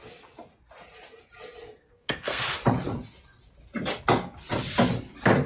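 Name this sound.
knocking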